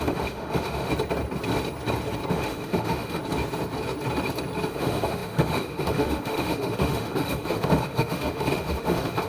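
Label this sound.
noise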